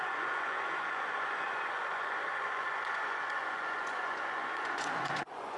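Steady faint hiss of background noise with no distinct event, dropping away suddenly about five and a half seconds in.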